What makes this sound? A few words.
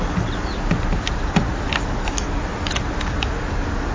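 bird pecking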